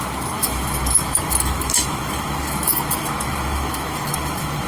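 Hands handling and folding a beaded, embroidered suit neckline: light rustling with small clinks and clicks of the beads and sequins, the sharpest about two seconds in, over a low steady hum.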